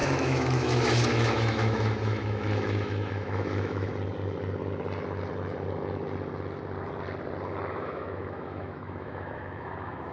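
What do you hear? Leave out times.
Two Supermarine Spitfires flying past, their V12 piston engines droning.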